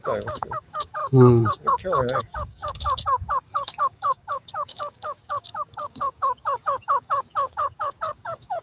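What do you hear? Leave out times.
Grey francolin (teetar) calling.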